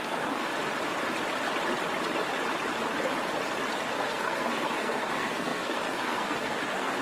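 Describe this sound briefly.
Shallow river rushing steadily over a riffle of rocks, a constant even wash of moving water.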